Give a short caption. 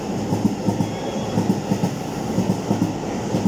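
Keikyu New 1000 series electric train running through the station at speed without stopping.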